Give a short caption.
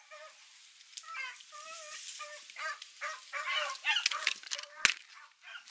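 Rabbit dogs baying on the trail of a rabbit, many short pitched cries overlapping in the brush.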